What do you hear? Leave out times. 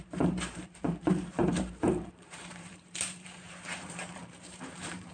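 Plastic cling film being pulled off its roll, stretched over a stainless steel bowl and pressed down by hand.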